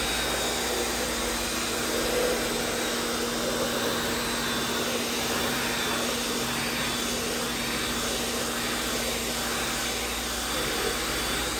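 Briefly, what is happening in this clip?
Power drill spinning a round scrub brush against upholstery fabric: a steady whir with scrubbing noise.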